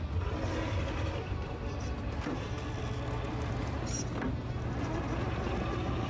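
Axial SCX10 III Base Camp RC rock crawler, with a Hobbywing Fusion SE motor, running with a steady electric-motor whine as it crawls over rocks. Two sharp knocks come about two seconds apart as it bumps on the rocks.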